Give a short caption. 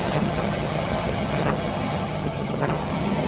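Outboard motor of a motorboat running at speed while towing a tube, with wind buffeting the microphone and the rush of water.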